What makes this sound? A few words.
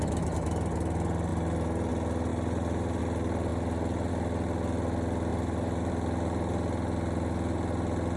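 lawn mower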